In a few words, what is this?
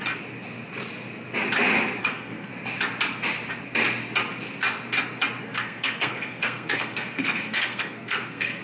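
wrench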